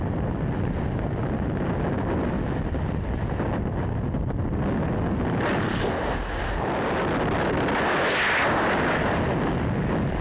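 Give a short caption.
Small propeller aircraft's engine droning steadily inside the cabin with the jump door open.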